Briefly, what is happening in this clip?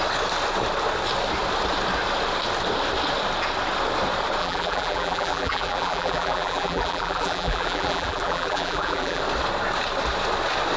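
Steady rush of water gushing from a pipe into a concrete tank, with repeated short splashes as people thrash about in the water.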